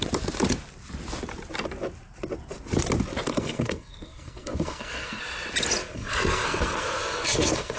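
Irregular knocks and clatters of rods and gear against a plastic kayak's hull and deck. A short hissing rush comes about six seconds in.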